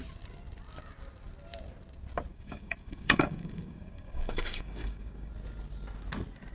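A few sharp clinks and knocks from gözleme making: a rolling pin and hands working on a wooden board and a metal bowl of spinach filling, the loudest strikes a little past the middle, over a low steady background rumble.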